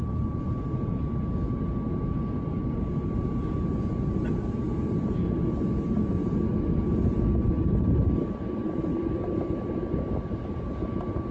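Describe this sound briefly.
Tokyo Metro 02 series subway train running between stations, heard from inside the car: a steady rumble of wheels and running gear with a constant high whine.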